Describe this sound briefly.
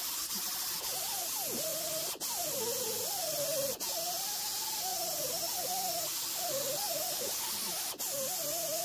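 Air-powered die grinder with a small abrasive disc grinding a MIG weld on thin-wall steel square tubing, cleaning up the joint. Its whine rises and falls in pitch as it is pressed into the metal and eased off.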